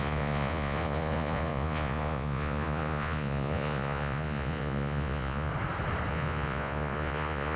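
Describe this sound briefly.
Embraer E195 jet just after touchdown, its two GE CF34-10E turbofans running on the landing roll.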